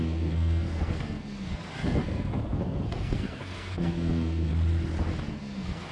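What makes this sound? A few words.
wind and water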